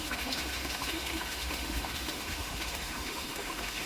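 A thin stream of water pouring into a fish tank, splashing steadily into the water surface.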